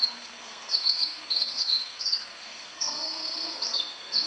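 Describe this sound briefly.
A three-car KiHa 40-series diesel railcar train pulling out past the platform.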